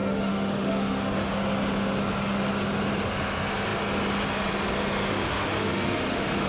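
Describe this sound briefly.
John Deere tractor's diesel engine running steadily under load as it pulls a Claas round baler through the hay.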